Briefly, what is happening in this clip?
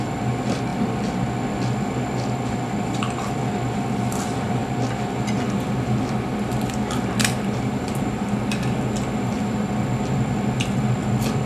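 Eating a crispy ukoy fritter: wet chewing and mouth sounds, with scattered sharp crunches and cracks as pieces are torn off and bitten.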